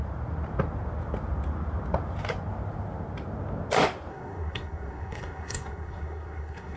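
A single sharp shot from a .22 air rifle about three and a half seconds in, with a few faint clicks before and after it.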